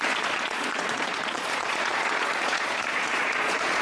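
A group of children applauding together, a dense, steady run of many hands clapping.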